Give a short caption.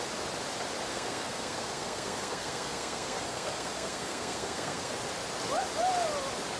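Waterfall: a steady rush of water pouring over rocks into pools. A few brief gliding calls rise over it.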